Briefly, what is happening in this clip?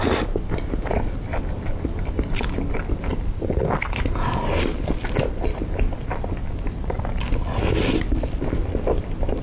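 Close-miked chewing and biting of soft cream-filled sponge cake, in irregular bursts.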